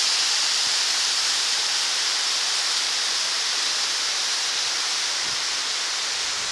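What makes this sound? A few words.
waterfall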